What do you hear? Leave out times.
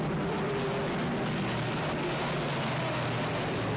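Motor vehicle engines running continuously at a steady loud level, their pitch wavering up and down slightly, under a constant noisy wash of sound.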